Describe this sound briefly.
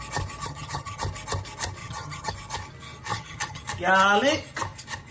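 Chef's knife mincing garlic on a wooden cutting board.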